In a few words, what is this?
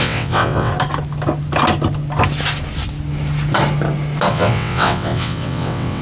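handling noise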